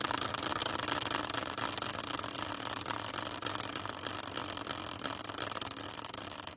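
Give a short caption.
A caster wheel used as a team-pick spinner, spinning freely on its axle with a steady whirring rattle that slowly fades as it coasts down.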